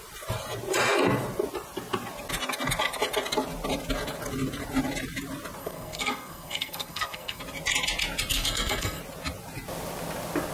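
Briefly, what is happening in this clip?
Hand-assembly noises on a metal amplifier chassis: clicks, knocks and scrapes as a circuit board and cables are handled and fitted.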